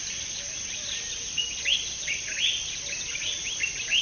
Unnamed Road, Gambia - Mara Kissa dawn
Dawn in Mara Kissa near river, during mango season.
20 June 2004, ~06:00